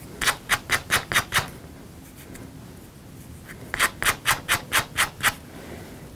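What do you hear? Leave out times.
A comb raked quickly through a bunch of craft fur, combing out the soft underfur.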